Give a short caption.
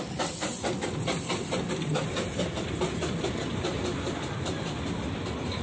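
Darjeeling Himalayan Railway saddle-tank steam locomotive and its coaches passing close by at low speed.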